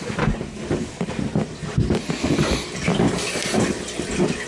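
Irregular soft thumps and rustling of someone walking through a house, footsteps mixed with the handling noise of a hand-held camera.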